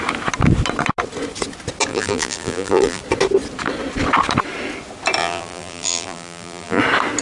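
Irregular metallic clicks and clinks of hand tools and loose engine parts being picked up and handled, with a few short scrapes.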